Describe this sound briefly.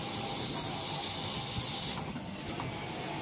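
Toilet paper and kitchen towel production line machinery running steadily and loudly.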